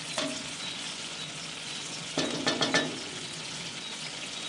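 Diced pork, onions and peppers sizzling steadily in a cast-iron Dutch oven after a half-hour braise, not yet topped up with stock. A wooden spoon stirs the mix, with a click early on and a quick run of knocks and scrapes against the pot a little past the middle.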